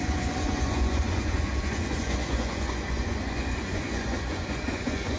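Freight train cars (covered hoppers, boxcars, coil cars) rolling past at close range: a steady rumble of steel wheels on the rails with a clickety-clack.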